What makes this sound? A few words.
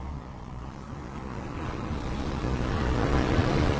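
ocean waves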